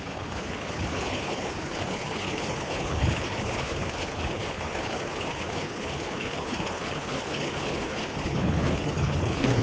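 Steady heavy rain falling and splashing on wet ground and puddles, with a low rumble of thunder building near the end.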